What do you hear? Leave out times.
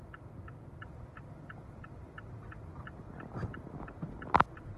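Inside a car cabin.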